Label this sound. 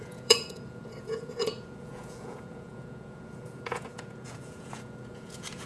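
spoon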